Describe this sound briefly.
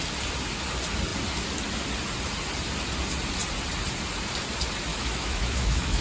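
Heavy rain pouring steadily.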